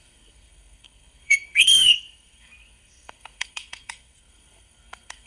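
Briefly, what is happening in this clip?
Pet parakeets calling.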